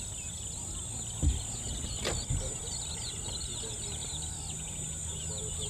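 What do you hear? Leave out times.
Daytime bush ambience: a steady high insect drone with many short bird chirps over it, and a few sharp clicks.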